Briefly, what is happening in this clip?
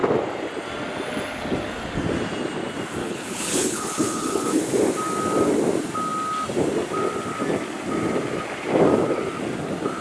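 Caterpillar 972M XE wheel loader's diesel engine running under load.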